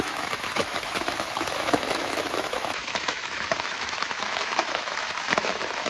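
Steady rain falling, with many individual drops ticking as they strike a tarp overhead.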